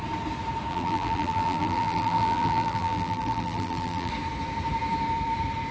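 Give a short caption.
Diesel train running during shunting.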